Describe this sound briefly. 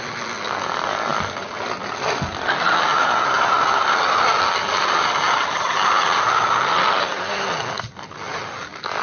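Plastic toy car's wheels rolling and scraping on a hard floor as it is pushed by hand: first in quick back-and-forth strokes.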